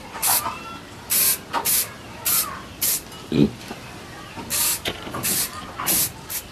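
Aerosol spray can hissing in short bursts, about one every half second to second, as it is sprayed onto a forged steel cleaver blade. A brief low sound comes about three seconds in.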